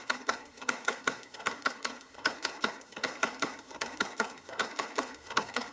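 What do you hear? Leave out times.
Graphic Whizard numbering machine running: a fast, even clatter of its feed and numbering mechanism in a steady repeating rhythm, over a steady hum.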